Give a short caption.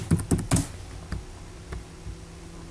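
Computer keyboard typing.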